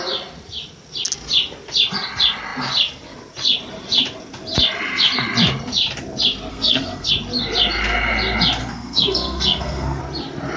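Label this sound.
chirping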